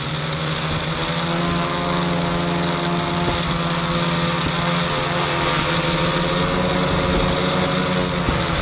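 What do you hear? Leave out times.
A quadcopter's electric motors and propellers buzzing, heard from a camera mounted on the craft itself: a steady pitched hum that shifts slightly in pitch as the motors adjust their speed.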